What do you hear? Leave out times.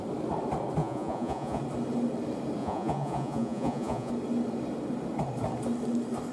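JR Shikoku 8000 series electric train pulling away.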